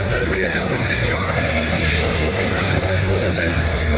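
Steady roadside race ambience: an even wash of outdoor noise with a steady low vehicle hum and faint voices of spectators.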